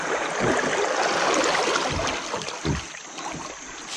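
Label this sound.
river water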